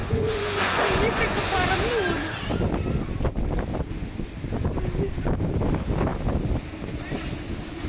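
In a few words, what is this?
wind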